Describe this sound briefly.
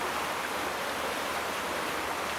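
A river in spate after heavy overnight rain: fast, brown floodwater rushing and churning with a steady, unbroken noise.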